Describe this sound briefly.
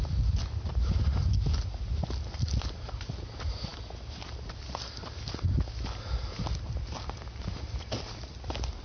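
Footsteps on a dry, leaf-littered dirt trail, irregular steps throughout.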